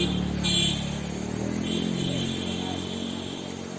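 A motor vehicle's engine running, with two short high-pitched beeps in the first second and a fainter, longer beep from about two seconds in.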